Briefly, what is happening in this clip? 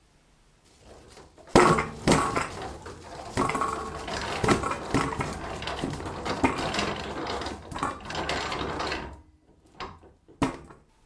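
Hand-cranked antique potato peeler.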